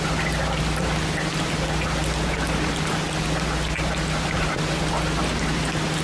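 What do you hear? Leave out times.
Blue tortoiseshell cat eating raw chicken back and green tripe off a plate: wet chewing and licking with small irregular clicks and crunches. A steady low hum runs underneath.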